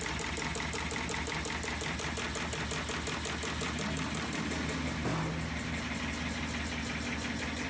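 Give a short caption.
Sisma BKF/XL laser chain-making machine running steadily, its mechanism cycling rapidly at 330 cycles per minute.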